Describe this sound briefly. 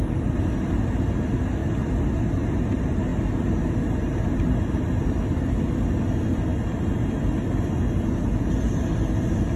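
Steady jet cabin noise inside an Airbus A319: an even low rumble of engines and airflow, with a faint steady high whine.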